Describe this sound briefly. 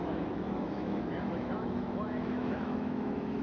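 Street stock race cars' V8 engines running at low pace on a dirt oval during a caution period, a steady engine drone from several cars at once, with voices in the crowd.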